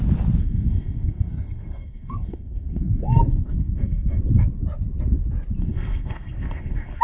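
Nine-week-old German shepherd puppy giving a few short, high-pitched cries. The loudest comes near the end, over a steady low rumble.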